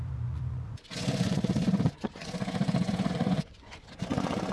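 Rapid back-and-forth scraping by hand on the bare steel inner fender panel of a 1974 Plymouth Valiant, roughing up paint and rust to bare metal for an electrical ground point. There are two spells of scraping with a short break near the middle, after a low steady hum in the first second.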